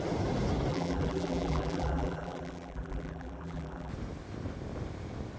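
Rough sea surf breaking and washing on the shore: a loud surge for the first two and a half seconds or so that falls away to a quieter wash. Strong wind buffets the microphone.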